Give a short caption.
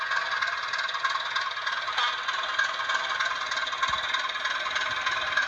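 H0-scale model of a ČD class 751 diesel locomotive, its sound decoder playing a steady diesel engine sound through a small onboard speaker while the model runs slowly. The sound is thin, with little low end.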